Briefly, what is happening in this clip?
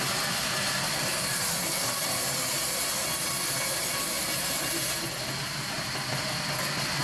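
Large sawmill band saw running with a steady hiss and a faint high whine, swelling louder several times as the palm log is worked on the carriage.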